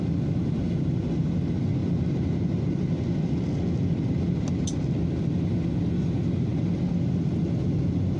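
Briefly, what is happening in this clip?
Steady cabin drone of a Boeing 737 airliner heard from a window seat beside the wing: jet engine and airflow noise with a steady low hum, while the aircraft descends toward landing.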